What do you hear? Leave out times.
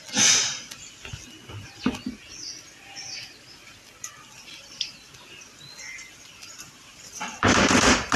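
Kitchen utensils in plastic mixing bowls: a soft scrape and a couple of light clicks as a spatula works thick rice paste.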